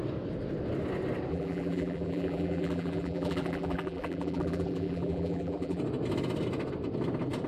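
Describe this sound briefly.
Roller coaster train being hauled up a chain lift hill: the lift chain runs with a steady rapid clatter of anti-rollback clicks.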